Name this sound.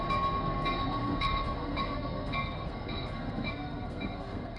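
locomotive bell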